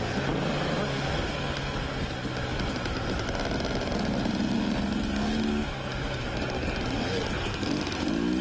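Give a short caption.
Dirt bike engine running hard on a sandy trail, its pitch climbing and dropping again and again as the rider opens the throttle and shifts through the gears.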